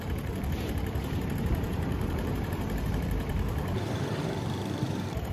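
Steady street noise of traffic running and idling close by, a continuous low rumble with a general hiss over it. The deepest rumble drops away for a moment about three and a half seconds in.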